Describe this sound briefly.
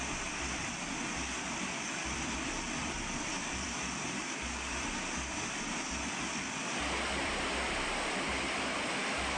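Allison T56 turboprop engine running on a ground test stand.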